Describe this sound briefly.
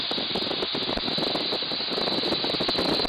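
Boeing-Stearman N2S-3 biplane's radial engine running at reduced power, nearly buried in a loud, steady rush of wind over the open-cockpit airframe, with the engine throttled back for the landing approach.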